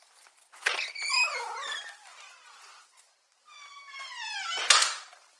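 A high squeal about half a second in, then a longer squeal falling in pitch about three and a half seconds in, cut off by a single sharp knock, all thin and with no bass, as picked up by a police body camera's microphone.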